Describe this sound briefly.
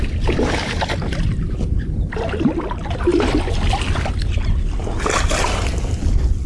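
Wind rumbling on the microphone over water sloshing against a kayak, with scattered small knocks and clicks.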